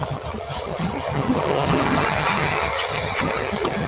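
Busy city street traffic noise. A vehicle passes and swells in the middle, with a few sharp ticks near the end.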